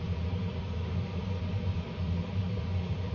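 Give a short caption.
Kitchen range hood fan running with a steady hum and hiss.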